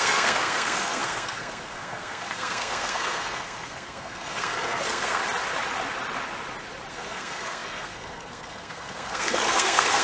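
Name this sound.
waves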